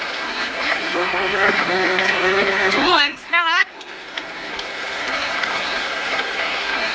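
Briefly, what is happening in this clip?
Rally car engine heard from inside the cabin, pulling up through the revs several times as the car accelerates on a snowy stage, with spells of quickly changing revs as the driver lifts and shifts between the pulls.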